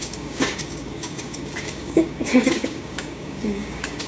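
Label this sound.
knife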